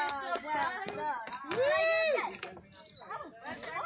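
Young children's high-pitched voices chattering and calling out, with one long call about two seconds in.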